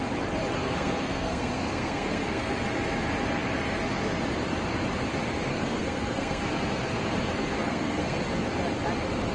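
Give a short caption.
Airbus A320 jet engines running at taxi power as the airliner rolls along the taxiway: a steady noise with a faint constant whine.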